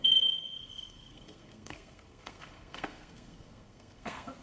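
A single high-pitched signal tone that starts sharply and dies away over about a second and a half: the cue for the kata judges to show their scores. After it come a few faint clicks and knocks.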